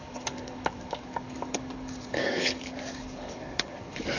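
Scattered small metallic clicks and taps of a screwdriver working at the very tight retaining screws of a Bosch K-Jetronic fuel distributor, the blade slipping in the screw heads, with two short hissy breaths.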